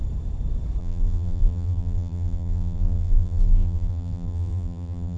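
Steady low rumble of a car's road and engine noise while driving, heard from inside the cabin.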